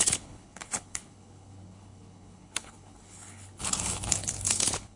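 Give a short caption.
Paper sticker handled by fingers: peeled from its backing and pressed and rubbed onto a paper page.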